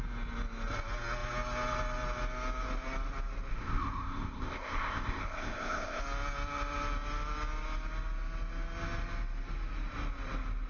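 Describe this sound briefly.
Kart engine heard from the driver's seat at racing speed, its pitch climbing on the straights and dropping off into the corners, over and over through the lap.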